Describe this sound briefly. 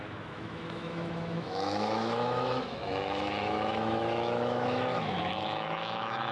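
BMW M4 CSL's twin-turbo straight-six, through a loud custom exhaust, accelerating hard: the note climbs and drops back with each quick upshift. It eases off briefly.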